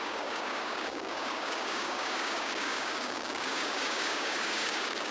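Steady loud wind rushing over the microphone of a moving motorcycle, mixed with its road and engine noise.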